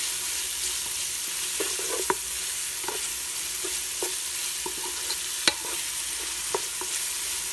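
Chopped onion and garlic sizzling in hot oil in a pan as a wooden spatula stirs them, with light knocks of the spatula against the pan every second or so; the sharpest comes a little before five and a half seconds in.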